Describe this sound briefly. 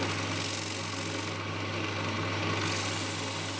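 Electric wood lathe running with a steady low hum, while oil-soaked paper is pressed against the spinning bird-cherry bowl, adding a rubbing hiss as oil is wiped into the wood and leftover mastic is wiped off.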